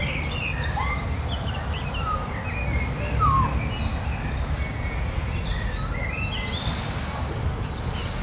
Hampstead Parish Church Churchyard, Hampstead, London - Hampstead Parish Church Churchyard
birds, people chatting, construction site nearby
18°C
5 km/hr 130
Greater London, England, United Kingdom, 30 March